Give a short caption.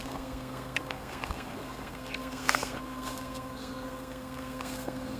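A steady low hum with a few sharp clicks and light footsteps on grass and dry leaves.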